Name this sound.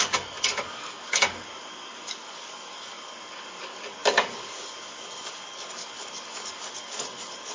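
oil burner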